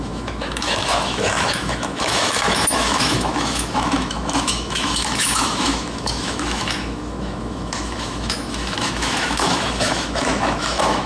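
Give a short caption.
A puppy mouthing and chewing the rim of a plastic ball-track cat toy: irregular clicks, taps and scrapes on the plastic, with small rattles from the toy.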